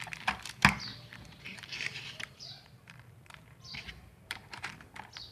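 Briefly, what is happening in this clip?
Cellophane wrappers on play-dough sticks crinkling as they are handled, with plastic toys clicking and knocking on a wooden tabletop.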